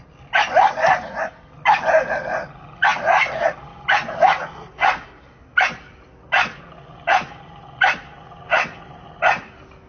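Dog barking repeatedly: quick bursts of two to four barks through the first half, then single barks about every three-quarters of a second.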